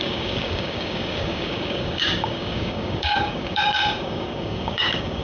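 Metal tongs clink several times against the skillet and the plate, with sharp ringing taps in the second half, as seared pork kidneys are lifted out of the pan. Hot oil sizzles faintly underneath.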